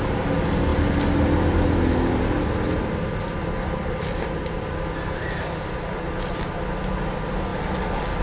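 A 2.5 mm stick-welding rod scratched and tapped against rusty steel on an inverter welder set to 120 amps, giving scattered short crackles but no steady arc: the rod will not strike and melt, which the welder takes as the machine putting out less current than its setting. A low steady hum runs underneath.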